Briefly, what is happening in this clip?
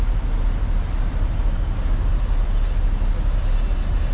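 Steady, loud low rumble with wind buffeting the microphone, no distinct tones or events.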